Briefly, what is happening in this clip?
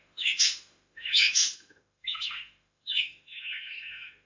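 Budgerigar chatter and warble.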